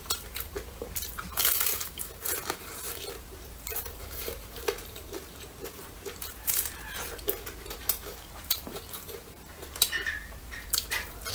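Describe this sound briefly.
Close-miked eating: crunchy bites and chewing of a fried vegetable pancake, heard as many short, sharp crunches and wet mouth clicks.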